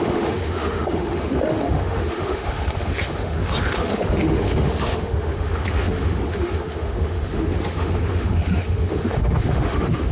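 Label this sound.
wind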